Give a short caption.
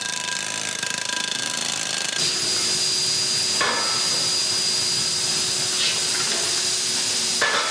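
Steady factory machine noise.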